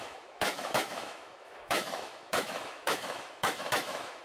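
A red-dot-sighted competition pistol fired seven times, spaced irregularly with some shots in quick pairs, each shot followed by a short echo.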